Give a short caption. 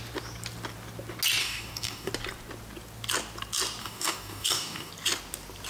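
Close-up chewing of crisp food.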